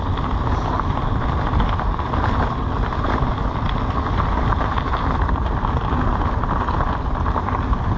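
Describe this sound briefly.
Wind rushing over the microphone with the steady rolling noise of a moving bicycle.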